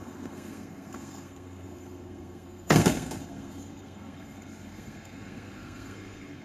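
A Volvo 7900 Hybrid bus's fold-out wheelchair ramp is flipped open and lands with a single loud bang about two and a half seconds in, over a steady low hum from the bus.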